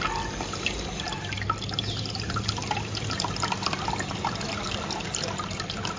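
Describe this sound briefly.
Water trickling and splashing in a turtle tank, with many small drips, as red-eared sliders swim and feed at the surface.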